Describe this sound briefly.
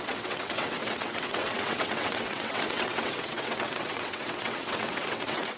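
Hail and heavy rain falling on tiled roofs: a steady, dense clatter of countless small ticks.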